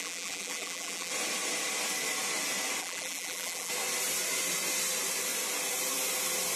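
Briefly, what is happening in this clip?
Sawmill band saw running and ripping a long plank into thin boards.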